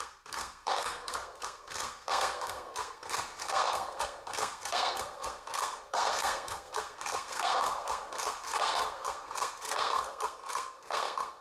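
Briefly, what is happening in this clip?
Mosin-Nagant 91/30 bolt worked by hand over and over, feeding rounds one after another from an extended magazine.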